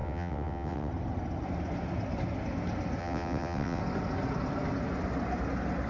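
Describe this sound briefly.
Diesel locomotive hauling a passenger train.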